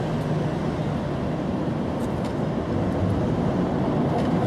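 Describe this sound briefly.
Steady rumbling background noise with no single clear source.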